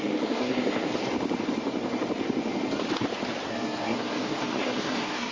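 Large helicopter's rotors and engines, a loud, steady rushing din with a rapid flicker, as the helicopter comes down low among trees and crashes in a cloud of dust.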